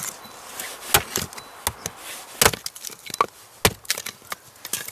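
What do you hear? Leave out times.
Axe splitting firewood into kindling on a wooden chopping block.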